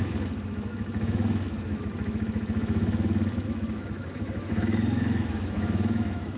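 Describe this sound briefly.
Quad bike (ATV) engine working under load while towing a trailer over a rough snowy track, its engine speed rising and falling over and over as the throttle is opened and eased.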